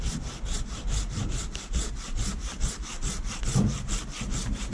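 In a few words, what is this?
hand saw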